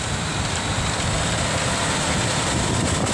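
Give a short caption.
John Deere 6215R tractor running steadily while pulling a tined cultivator through the soil, getting gradually louder as it draws close.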